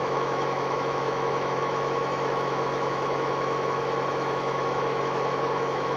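Steady background hum with hiss, a few constant tones held level and unchanging throughout.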